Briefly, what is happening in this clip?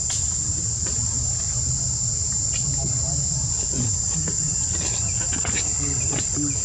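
Steady, high-pitched drone of insects with a faint low rumble beneath.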